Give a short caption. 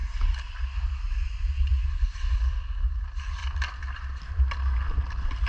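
Hockey skates carving and scraping across outdoor rink ice, with wind rushing over the microphone. Short sharp clicks of a hockey stick on the puck and ice run through it.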